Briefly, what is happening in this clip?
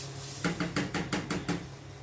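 A wooden spoon stirring and knocking inside a metal cooking pot of stew.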